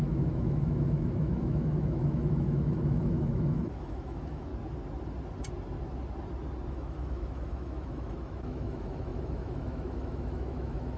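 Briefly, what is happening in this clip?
Steady cabin noise of a Boeing 757-200 in flight: a low roar of engines and airflow.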